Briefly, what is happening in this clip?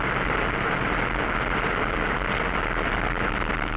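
Light aircraft's piston engine and propeller running steadily at low power as the plane rolls along the runway after landing, heard inside the cockpit as an even drone.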